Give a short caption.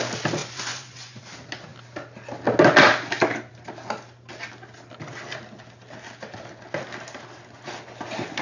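Crinkling and rustling of a sealed trading card box's wrapper and cardboard as it is torn open and handled.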